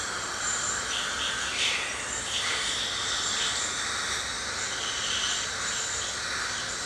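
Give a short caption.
Ultrasonic dental scaler running with its water spray: a steady high-pitched whine and hiss, broken by short irregular chattering as the tip works against heavy tartar on the teeth.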